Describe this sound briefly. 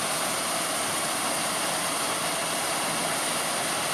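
John Deere W550 combine harvester running under load while combining barley.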